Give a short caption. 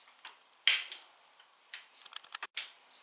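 Irregular sharp metallic clicks and taps of a small hand tool prying the plug caps out of a Porsche 944 Turbo's camshaft housing.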